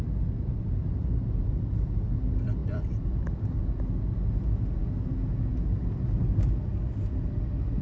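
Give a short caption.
Steady low rumble of a moving car: road and engine noise.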